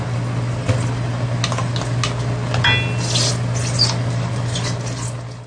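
A wooden spatula stirring and scraping king oyster mushrooms braising in sauce in a large pan, with scattered scrapes and the sauce bubbling. There is a sharp, ringing clink about halfway through, all over a steady low hum.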